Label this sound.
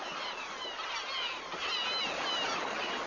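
ocean waves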